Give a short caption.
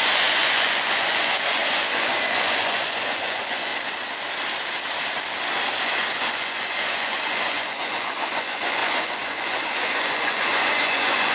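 BNSF freight train rolling past: a loud, steady rush of steel wheels on rail from the passing freight cars.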